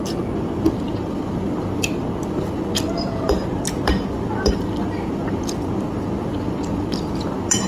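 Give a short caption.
Metal fork clinking against a plate while noodles are twirled and eaten: a handful of separate sharp clinks.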